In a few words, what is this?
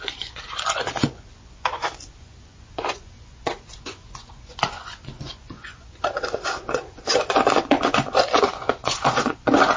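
slime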